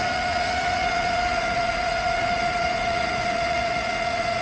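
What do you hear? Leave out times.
Rekon 5 FPV quadcopter's brushless motors and propellers whining steadily in flight, one pitch with overtones.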